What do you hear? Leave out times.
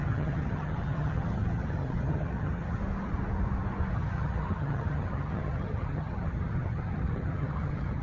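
Steady road traffic noise from a busy street.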